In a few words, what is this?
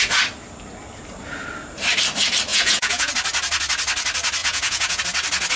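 sandpaper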